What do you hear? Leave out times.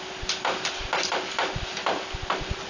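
Stylus tapping and clicking on a tablet screen while numbers are handwritten: about a dozen sharp, irregularly spaced ticks.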